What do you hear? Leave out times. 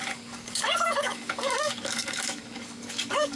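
Small metal screws clicking and clinking as they are handled and set by hand into pre-drilled holes in a spline jig's fence, in a string of light, irregular clicks.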